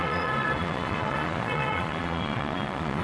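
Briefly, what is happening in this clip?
Street traffic: a steady rumble of engines with vehicle horns honking briefly a few times.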